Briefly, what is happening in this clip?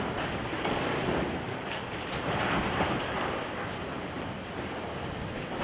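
Precision demolition charges detonating to cut a steel bridge truss section lying on a container ship.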